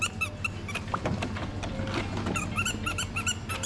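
Shopping cart squeaking as it is pushed: runs of short, rapid, high squeaks, one at the start and a longer one from just past the middle to near the end.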